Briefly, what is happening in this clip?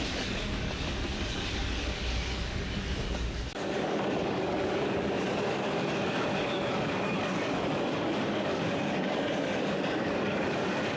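Autorack freight cars rolling past on the rails: a steady, loud rumble of steel wheels on track.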